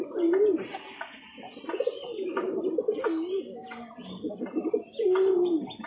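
Domestic pigeons cooing: a string of low, warbling coos that rise and fall, one after another.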